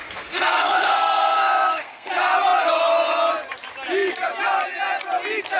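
A group of teenage boys chanting loudly together in celebration, in repeated held phrases about a second and a half long with brief breaks between them.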